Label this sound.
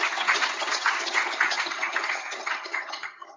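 applause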